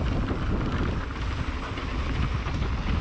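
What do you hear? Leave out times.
Wind buffeting the microphone of a camera carried by a mountain biker on a fast downhill descent. Mixed in is the noise of tyres on a wet dirt trail, with scattered sharp knocks and rattles from the bike over bumps.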